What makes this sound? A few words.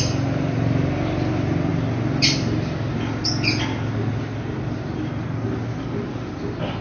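engine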